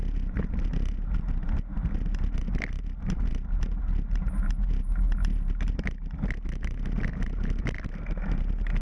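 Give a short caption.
Mountain bike riding on a dirt trail: a steady low rumble of wind and tyre noise, with frequent clicks and rattles as the bike jolts over rough ground.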